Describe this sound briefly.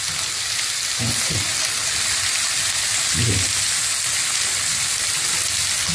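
Butter and sliced onions sizzling on a hot sizzler plate: a steady frying hiss with faint crackles.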